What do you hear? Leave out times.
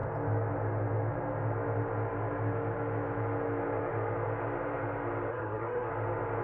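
Large gong played with a mallet, sounding as one dense, sustained wash of many overlapping tones that holds at a steady level with no single strike standing out.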